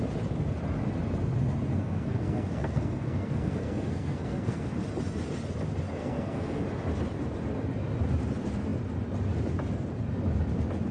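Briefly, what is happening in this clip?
Double-stack intermodal container cars of a freight train passing at speed: a steady rumble and clatter of steel wheels on the rails.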